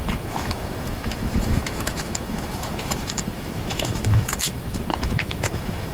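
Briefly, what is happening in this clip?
Photocards being handled and slid into the clear plastic sleeves of a binder: faint plastic rustling with scattered sharp clicks and taps, a few of them louder.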